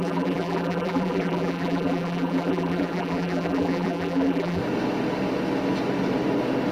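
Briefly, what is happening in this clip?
Tarrant leaf vacuum unit's engine and suction fan running steadily and loudly.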